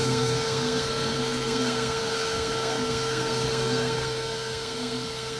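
Electric random orbital sander fitted with a dust-extraction vacuum hose, running steadily while sanding a wall panel: a constant whine over a rushing hiss.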